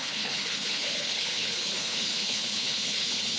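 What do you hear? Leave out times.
Belt grinder running and sanding down a wooden axe handle.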